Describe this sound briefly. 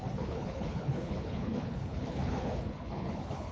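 Cabin noise of a C151B electric metro train in motion: a steady rumble of wheels and running gear.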